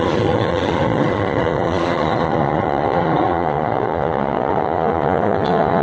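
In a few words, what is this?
passenger train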